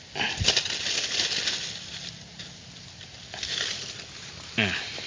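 Dry bamboo leaf litter crunching and crackling as a hand grabs a snared quail from the ground and lifts it out. The sound comes in a few rustling bursts, the loudest about half a second in.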